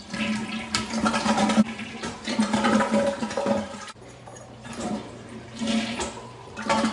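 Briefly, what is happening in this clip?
Freshly set toilet flushing: water rushing in two loud surges.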